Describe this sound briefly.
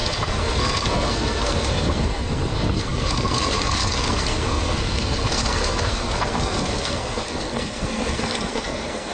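Mountain bike riding a dry dirt and rock trail: a steady noise of tyres rolling over the ground and wind rushing over the camera's microphone.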